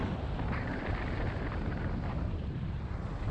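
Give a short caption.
Wind buffeting the microphone of a GoPro Hero 7 Black moving fast downhill: a continuous low rumble with a higher hiss that swells and fades several times.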